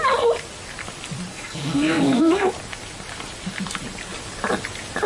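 Cat meowing: a short meow at the start, a longer wavering meow about two seconds in, and a brief meow near the end.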